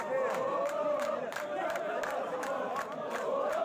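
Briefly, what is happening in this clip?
A large outdoor crowd chanting and shouting together, many voices overlapping without pause.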